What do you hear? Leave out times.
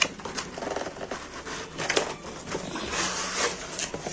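Cardboard packaging handled by hand: a paperboard retail box opened and its inner cardboard carton slid out and opened, giving an irregular run of short scrapes, taps and rustles.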